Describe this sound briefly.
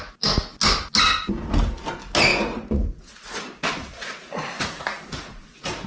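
Hand tools knocking and clanking on the body of a Nissan Skyline R33 under dismantling.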